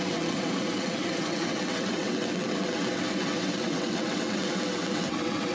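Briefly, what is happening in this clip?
A military band's snare drum roll, held at an even level without a break.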